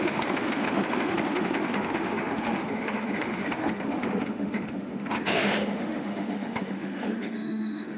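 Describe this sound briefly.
Swaraj 717 mini tractor's single-cylinder diesel engine running with a fast, even chug.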